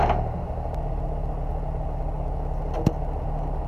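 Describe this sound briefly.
Straight-piped Kenworth C500 bed truck's diesel engine running steadily while the skid-mounted oilfield unit is drawn onto the bed.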